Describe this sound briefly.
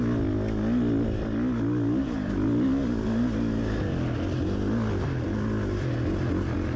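Onboard dirt bike engine running hard over sand, its pitch rising and falling continuously as the rider works the throttle.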